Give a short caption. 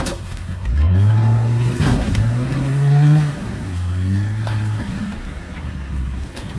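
Nissan Patrol 4x4's engine revving in short bursts while crawling through the trees.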